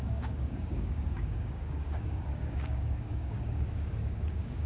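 Outdoor car-park ambience: a steady low rumble, with faint footsteps of someone walking, about one step every three-quarters of a second.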